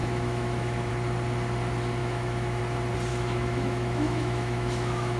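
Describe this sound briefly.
Steady electrical hum.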